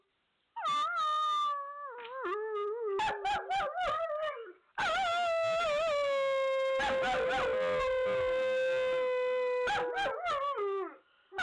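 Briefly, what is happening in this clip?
Weimaraner howling: several howls that slide down in pitch.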